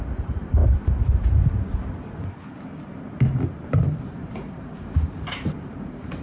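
Scattered sharp clicks and light knocks of things being handled, with a few soft low thuds early on and a short rustling burst near the end.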